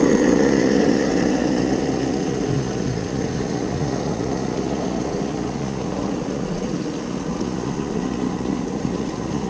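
N-scale Minitrix V160 diesel locomotives hauling a model freight train past on the track: a steady hum and rolling rumble from the motors and wheels on the rails, easing off slowly as the train moves away.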